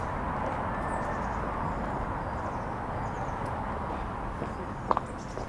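Steady outdoor background hum, like distant city traffic, with faint high chirps of small birds. A sharp click comes about five seconds in, then a few light footsteps on the path.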